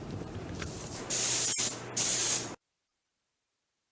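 Two short bursts of airy hiss, each under a second, with a click between them, after which the sound cuts off to dead silence.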